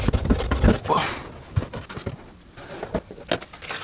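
Plastic reverse osmosis filter housing being unscrewed and handled: scattered clicks and knocks, with one sharp knock about a second in. Near the end, water starts to pour out of the housing into a basin.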